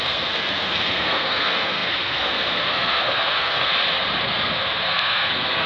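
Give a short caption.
Boeing 777-200ER's twin turbofan engines running loud and steady on reverse thrust during the landing rollout, a dense hissing rush with no distinct tone.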